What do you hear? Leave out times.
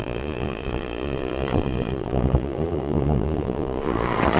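Drone of an Airbus A400M Atlas's four TP400 turboprop engines in flight, with a faint steady whine, under wind gusting on the microphone.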